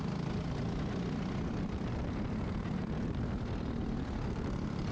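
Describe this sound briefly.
Onboard sound of a single-cylinder four-stroke racing kart engine running hard under race load, its note rising and easing as the kart brakes into corners and accelerates out.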